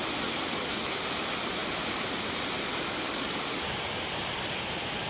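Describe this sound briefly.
Water pouring over a low concrete weir and churning in the pool below: a steady rushing.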